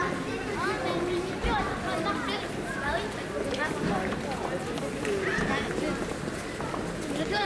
People walking in a beautiful and pleasant pedestrian way.
Chartres, France, December 2015